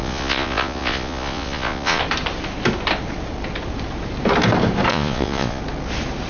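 A series of small clicks and knocks of objects being handled, with a louder clatter of knocks about four and a half seconds in.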